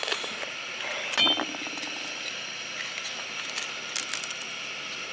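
Cooking containers and utensils being handled at a camp table: a few small clicks, then about a second and a half in a single sharp metallic clink with a brief ring, and a few faint clicks later, over a steady faint hiss.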